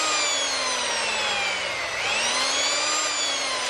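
A power tool motor running loudly, speeding up and then slowing down twice, each swell about two seconds long.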